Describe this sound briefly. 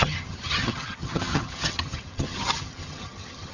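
Camping gear being loaded into a car: bags and bedding rustling and bumping against the seats and a plastic cooler.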